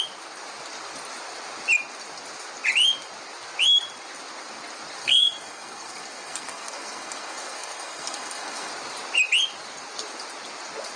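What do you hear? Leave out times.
Heavy rain falling with a steady hiss, while a bird calls loudly over it.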